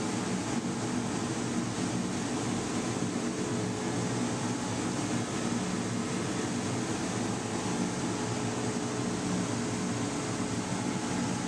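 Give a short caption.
Steady, loud running of a machine: a constant rush of air with a hum of several steady tones under it. It is the blower of a vacuum hold-down table, drawing air through the perforated bed to hold plastic film flat.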